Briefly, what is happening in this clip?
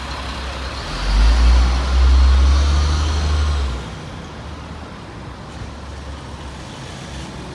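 Street traffic: cars and trucks driving past with a steady rumble and tyre hiss.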